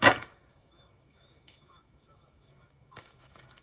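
Tarot deck being shuffled by hand: a sharp snap of cards just after the start, a near-silent pause, then quick riffling and clicking of cards in the last second.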